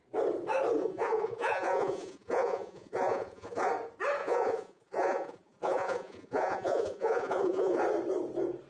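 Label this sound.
dog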